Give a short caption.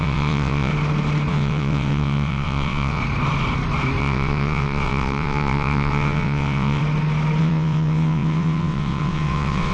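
Sport motorcycle engine running at a steady cruise with wind on the microphone.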